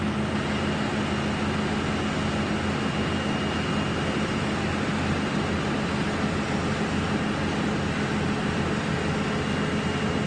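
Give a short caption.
A Wirtgen cold recycling machine running at close range: a steady heavy diesel drone with a constant low hum and a thin high whine over it, unchanging throughout.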